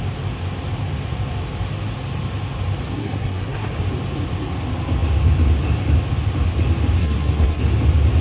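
A steady low rumble, getting louder about four and a half seconds in.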